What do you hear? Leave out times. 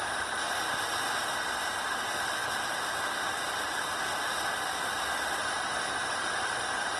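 A JetCat model jet turbine in a Boomerang Elan running steadily at low power as the jet taxis, a loud even rush with a steady high-pitched whine, picked up close by a camera mounted on the airframe.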